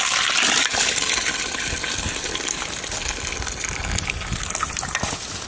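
Water streaming off a perforated skimmer as a load of par-boiled basmati rice is lifted out of the pot, then sharp knocks of the skimmer against the aluminium pot: the loudest about half a second in, two more near the end.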